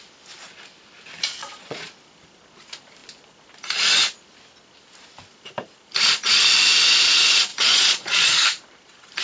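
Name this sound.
cordless drill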